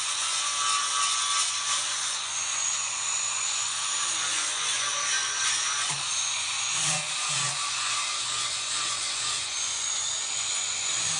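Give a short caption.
Handheld angle grinder grinding bare steel on a pickup's fender, throwing sparks as it strips paint and rust. It runs continuously, its whine shifting in pitch several times as it is pressed into and lifted off the metal.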